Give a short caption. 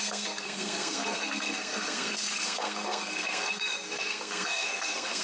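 Glass beer bottles clinking and knocking against each other on a bottling line, over a steady machine hum.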